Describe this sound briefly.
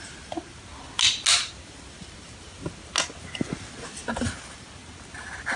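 Scattered light clicks and knocks of handling: the phone camera being moved about and small number cards tapped onto the wooden board.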